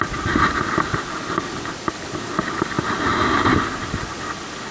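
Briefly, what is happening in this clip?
Close handling noise.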